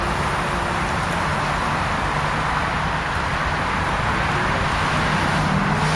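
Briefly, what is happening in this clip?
Performance cars' engines and exhausts revving and accelerating away, the pitch climbing through several gear changes. After a cut, a Dodge Challenger's engine gives a low, steady rumble as it pulls out.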